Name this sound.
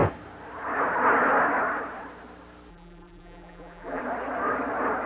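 ball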